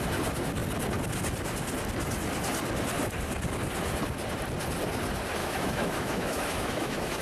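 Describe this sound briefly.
South Australian Railways 620-class steam locomotive 621 working hard up a 1 in 45 grade with a five-carriage train. Its exhaust and the train's running noise are heard from an open window of a wooden passenger carriage as a loud, steady, dense noise.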